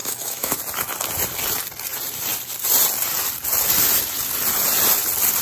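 Thin tissue paper crinkling and rustling as a wrapped package is unsealed and unfolded by hand, getting louder about halfway through.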